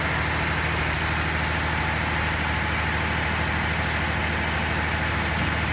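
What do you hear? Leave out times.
Heavy diesel truck engine running at a steady speed, a constant low drone with no revving.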